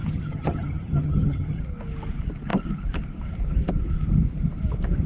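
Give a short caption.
Wind noise on the microphone of a camera mounted on a kayak at sea, with water against the kayak hull and scattered small clicks and knocks.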